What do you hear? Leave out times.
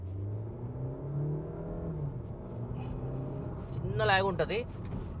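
Mahindra Scorpio-N's 2.0-litre turbo-petrol four-cylinder engine accelerating hard, heard from inside the cabin.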